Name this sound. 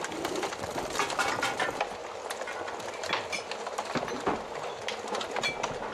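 cat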